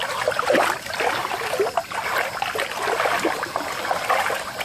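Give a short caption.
Feet wading through a shallow stream.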